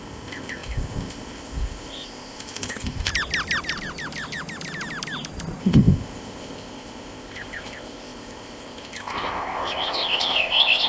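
Small songbirds at a winter feeder calling: a quick run of short descending chirps, then a busier burst of chattering calls near the end. A few dull low thumps come in between, the loudest about halfway through.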